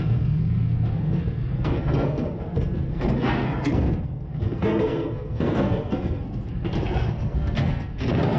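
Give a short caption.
A metal-framed patio table being dragged out of a pickup bed full of scrap metal and dropped onto a scrap pile: metal scraping against metal.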